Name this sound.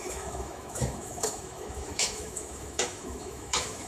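spatula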